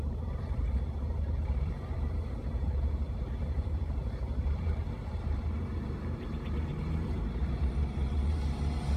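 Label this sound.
engine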